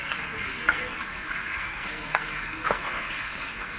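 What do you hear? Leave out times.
Chicken pieces sizzling in hot oil in a nonstick electric cooking pot while being stirred with a wooden spatula, the raw chicken just starting to sauté with garlic and onion.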